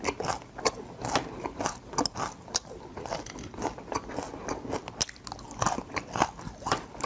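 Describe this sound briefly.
Crunching and chewing of crispy deep-fried crabs, the fried shells cracking between the teeth in a dense, irregular run of crisp crunches.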